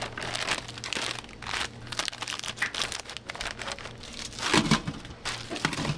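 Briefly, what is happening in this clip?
Plastic food bag crinkling and rustling in a gloved hand as breaded sticks are handled and tipped out of it into a wire frying basket, with a low steady hum underneath.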